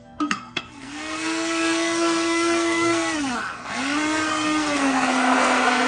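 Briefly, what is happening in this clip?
Electric hand mixer beating eggs, oil and sugar for a cake batter.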